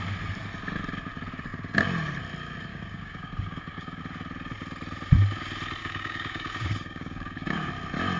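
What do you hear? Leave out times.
Yamaha motocross bike's engine heard from on board while being ridden on a dirt track. It is quieter for the first stretch with a few sharp knocks.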